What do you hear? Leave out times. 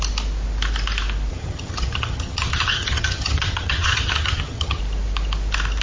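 Typing on a computer keyboard in bursts of rapid keystrokes with short pauses between them, over a steady low hum.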